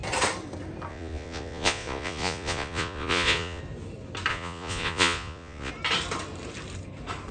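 Folding steel fire pit being put together: the wire frame, grate and thin steel side panels clinking and scraping against each other in a string of light, irregular metallic knocks.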